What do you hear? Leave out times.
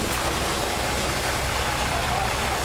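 Water spraying from a hand wand onto a semi-truck tractor, a steady hiss over the steady drone of an engine running.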